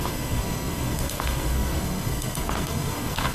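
A handful of light, scattered clicks from a computer mouse and keyboard over a steady low background hum.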